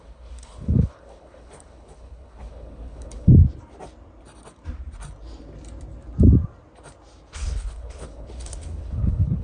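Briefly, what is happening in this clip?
Pencil sketching on paper: soft scratching strokes of the graphite across the sheet, broken by a few short, dull thumps.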